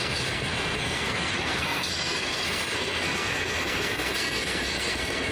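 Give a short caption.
Cars of a mixed freight train rolling past at speed: a steady clatter of steel wheels on the rails, with the clickety-clack of wheels crossing rail joints.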